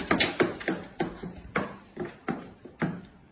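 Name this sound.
taps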